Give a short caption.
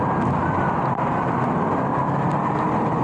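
Kawasaki KLE 250 motorcycle engine running under way, its note rising and falling a little, under loud, steady wind and road noise with a steady whine.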